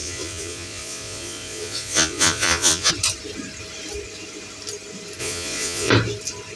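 Light kitchen knocks: a quick run of about six clicks and taps, then a single louder thump a few seconds later.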